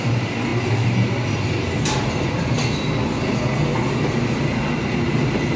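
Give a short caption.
Ribbon-type dough mixer with a 3 hp motor running empty, its ribbon agitator turning in the stainless steel trough.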